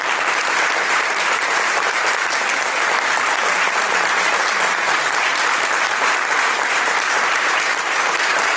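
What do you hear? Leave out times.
Audience applauding, a sustained, steady round of clapping from a large crowd.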